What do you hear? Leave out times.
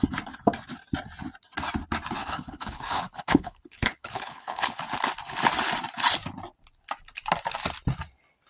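Trading-card packaging being torn open: the blaster box and its foil card packs crinkling and ripping in irregular spells.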